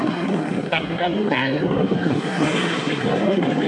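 Steady rushing wind and road noise from riding along a road, with a few brief voice fragments about a second in.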